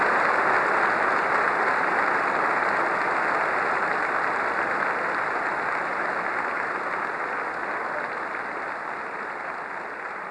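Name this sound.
applause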